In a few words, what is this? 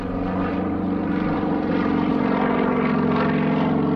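propeller airplane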